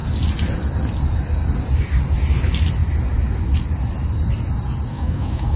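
Garden hose spray nozzle running steadily, water hissing out onto a dog's wet coat as the medicated shampoo is rinsed out.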